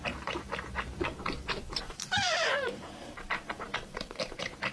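Kitten sucking milk from a feeding bottle: short sucking clicks about four a second, with one short mew falling in pitch a little over two seconds in.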